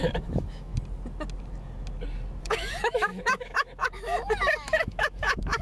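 Low, steady engine rumble of a Hummer H3 heard from inside the cab as it crawls up slickrock. From about two and a half seconds in, a busy jumble of high sliding squeaks, warbles and sharp clicks joins the rumble.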